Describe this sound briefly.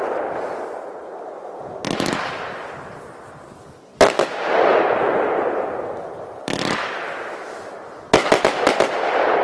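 A 500-gram firework cake firing charcoal palm shells.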